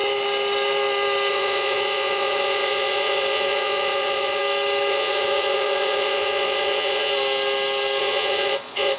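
Steam whistle of a 7¼-inch gauge miniature steam locomotive: one long, loud, steady blast of about nine seconds sounding several notes together, cut off sharply and followed by a short toot near the end.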